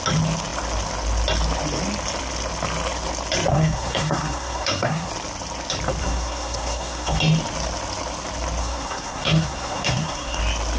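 Chicken caldereta in tomato sauce sizzling steadily in a metal pot while a wooden spoon stirs it. The spoon knocks and scrapes against the pot at irregular moments, about every second or two.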